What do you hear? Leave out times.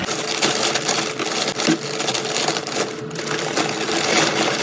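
A clear plastic bag crinkling and loose paper bedding rustling as the bedding is poured out and handled, fast-forwarded into a dense, rapid crackle.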